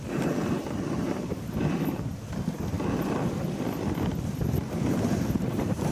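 Dog sled running over deep snow behind a team of sled dogs: the runners hiss and scrape on the snow and the dogs' feet pad along, with wind on the microphone.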